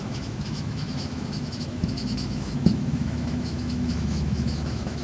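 Marker pen writing on a whiteboard: a run of short, faint scratchy strokes as letters are written out.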